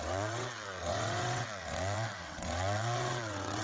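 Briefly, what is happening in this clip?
49.9 cc single-cylinder two-stroke engine of an Oshima 2P handheld earth auger running under load as the 20 cm bit drills into soil.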